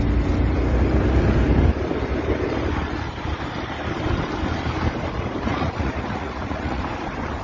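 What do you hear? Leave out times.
Wind buffeting the microphone of a motorcycle riding a rough dirt track, over the bike's engine and tyres.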